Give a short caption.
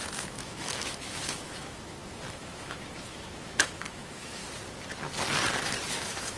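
Green rubber gloves handled and pulled on over black leather gloves: faint rustling and crinkling of glove material.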